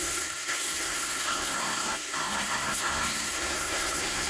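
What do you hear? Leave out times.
Cordless drill spinning a sanding drum against a fiberglass model-glider fuselage, sanding the paint back around the break to prepare it for a fiberglass patch. The sanding runs steadily in two long stretches.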